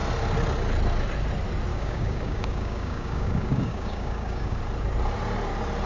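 A car engine idling: a low, steady rumble.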